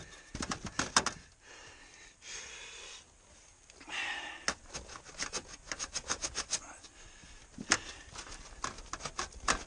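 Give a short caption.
Sheet-metal knocking and clatter as a turbine vent's collar base plate is forced again and again under a ribbed metal roof panel, snagging on a washer underneath.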